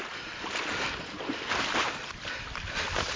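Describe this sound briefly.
Water sloshing and splashing irregularly around a wader's boots in river current, with wind buffeting the microphone.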